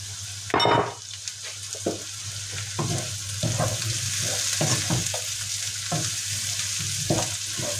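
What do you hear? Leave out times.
Broccoli sizzling as it fries in a deep non-stick frying pan: a steady hiss of frying, with frequent knocks and scrapes of a wooden spoon stirring against the pan.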